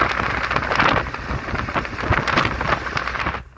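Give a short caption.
Wind buffeting the phone's microphone at the open window of a moving vehicle, a loud rough rush mixed with road noise.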